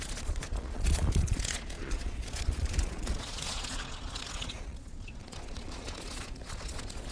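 Thin plastic bag crinkling and rustling as it is handled and water is poured into it from a glass, with a few soft knocks near the start.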